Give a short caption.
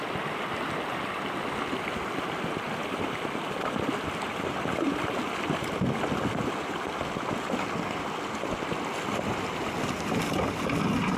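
Shallow stream flowing over stones, a steady rush of water. In the first part there are scattered knocks and thuds.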